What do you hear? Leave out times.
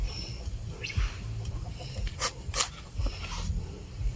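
Chickens clucking.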